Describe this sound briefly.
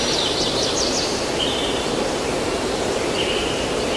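Nature ambience: short chirping bird phrases repeating over a steady rushing background.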